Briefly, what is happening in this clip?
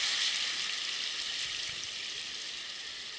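Mountain stream rushing over rocks, a steady hiss that fades gradually as the listener moves away from it.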